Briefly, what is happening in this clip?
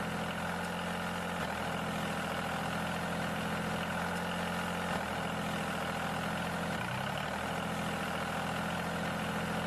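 Diesel tractor engine running steadily at idle.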